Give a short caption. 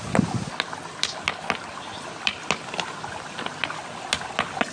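Stones knocking together.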